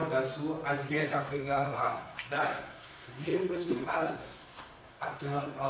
VHS, Hamm, Germany - Nelli's welcome speech...
These recordings were made during the "Empowerment Day" of Yes-Afrika e.V. in Hamm, Germany.